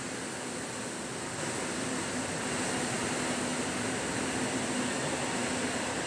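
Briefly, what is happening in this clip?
Rows of spinning frames running in a yarn spinning mill: a loud, steady mechanical whir and hiss with a low hum underneath.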